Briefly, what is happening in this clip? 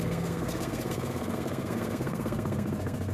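Petter diesel engine running steadily with an even, rapid firing beat, driving a belt-driven water pump that has not yet drawn water.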